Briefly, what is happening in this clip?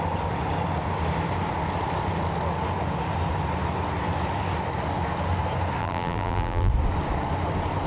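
Drag race car engines running loud at the strip.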